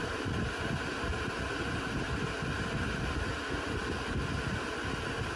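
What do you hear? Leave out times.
Cooling fans of a Dell Compellent SCV2020 storage array running steadily: a constant rush of air with faint steady tones over an uneven low rumble.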